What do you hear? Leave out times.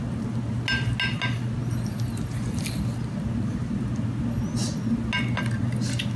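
Steel knife and fork cutting through a thick grilled steak on a ceramic plate, with sharp clinks of metal against the plate.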